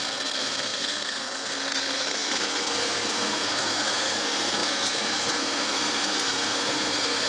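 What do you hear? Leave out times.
A milling machine running.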